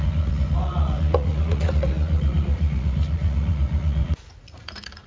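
A loud, low, evenly pulsing engine rumble, an engine idling, that cuts off abruptly about four seconds in. After it come light metallic clinks of clutch parts and tools being handled.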